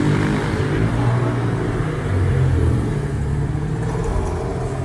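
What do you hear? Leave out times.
Road traffic.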